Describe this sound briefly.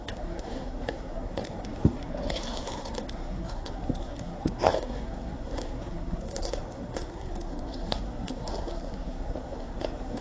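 Close-miked chewing of crunchy fried grasshoppers: scattered crisp crunches and mouth clicks over a low steady hum.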